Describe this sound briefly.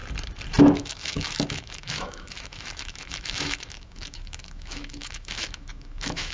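Plastic sheeting crinkling under the hands, with small clicks of a ratchet and socket turning the adjustment screw on an Aisin AW55-50SN transmission solenoid.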